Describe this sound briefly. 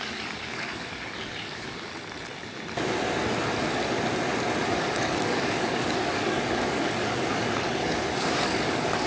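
Besan-coated potato fingers deep-frying in hot ghee in an iron kadhai: a steady sizzle and bubble.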